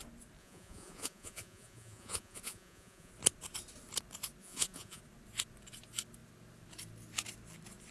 Bunyi no.7 gunting rambut ver 2
hair cut ambience
haircut, cut, hair, barber, clippers